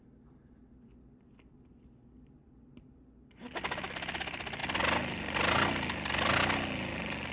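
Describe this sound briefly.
Paper V-twin air engine running on low-pressure air fed through a tube: a fast mechanical rattle with a hiss of escaping air.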